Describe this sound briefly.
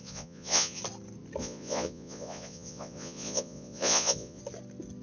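Footsteps of someone in rubber boots walking through long grass and forest undergrowth: irregular swishing rustles, some louder than others, with faint steady low tones underneath.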